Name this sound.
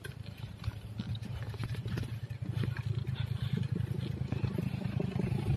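bicycle ride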